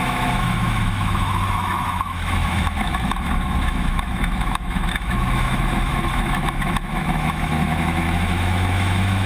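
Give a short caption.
Spec Racer Ford engine heard onboard, running flat out at a steady pitch with wind rush.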